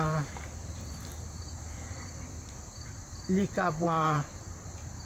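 Steady high chirring of crickets, faint and continuous, with a man's voice drawing out a word at the start and a few words about three and a half seconds in.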